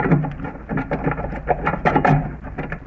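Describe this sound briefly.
Irregular small metallic clicks and taps as a nut is turned by hand onto a rear brake caliper's mounting bolt and the caliper is handled.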